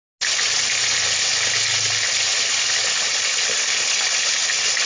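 Pla som (fermented silver barb) frying in hot oil in a non-stick pan: a steady sizzle with small crackles, after a brief dropout in the sound at the start.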